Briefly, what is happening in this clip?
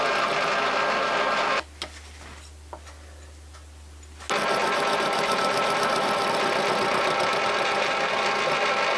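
Milling machine running with an end mill cutting the flats of a small square-headed pin held in a 5C collet on a dividing head. The steady machining comes in four spells broken by three short pauses with a few light clicks, where the work is turned to the next flat.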